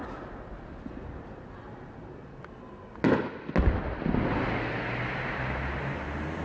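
Aerial fireworks: the echo of an earlier bang fades out, then two sharp shell bursts about half a second apart come a little over two and a half seconds in, followed by a long rolling echo and rumble as the stars burn.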